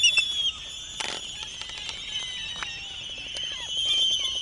United States Minor Outlying Islands - Laysan albatross dancing ...
Laysan albatross dancing ... Sand Island ... Midway Atoll ... open lavalier on mini tripod ...